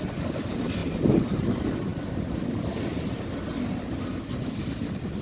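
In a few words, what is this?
freight train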